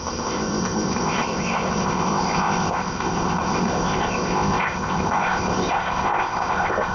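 Horse-drawn buggy arriving on a dirt drive: irregular clops of hooves and wheel noise, more frequent in the second half, over a steady hiss and low hum.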